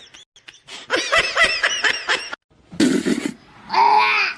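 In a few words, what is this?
laughter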